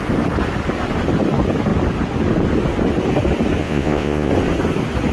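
Wind buffeting the microphone: a steady low rumbling noise.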